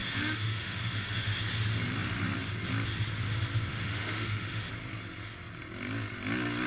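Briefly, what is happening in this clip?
Racing quad's engine, heard from on board, revving up and easing off again and again as it is ridden hard around a dirt track.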